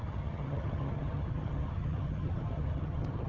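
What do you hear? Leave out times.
Wind buffeting the microphone over the continuous wash of heavy storm surf breaking on the beach.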